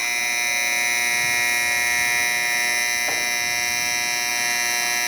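Shinkansen platform departure bell ringing as a steady, continuous electric buzz of many tones at once, the signal that the train's doors are about to close and it is about to leave.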